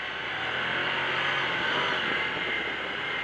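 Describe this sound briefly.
Can-Am Commander 800 side-by-side's V-twin engine running under throttle while driving over dirt, with wind and tyre noise from inside the open cab.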